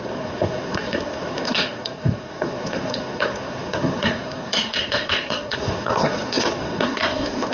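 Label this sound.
spoon and bowl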